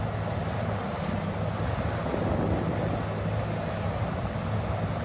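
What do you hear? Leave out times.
Cat 6015B hydraulic mining excavator's diesel engine running steadily as it digs, a low hum under heavy wind noise on the microphone.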